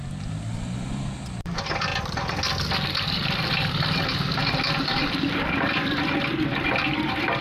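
Water from a hand pump splashing into a pot. The pitch slowly rises as the pot fills.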